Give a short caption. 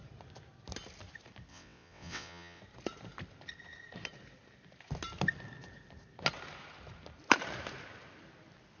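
Badminton rally: rackets striking the shuttlecock in sharp, irregular cracks, a few much louder hits like smashes, with shoes squeaking and footsteps on the court floor between shots.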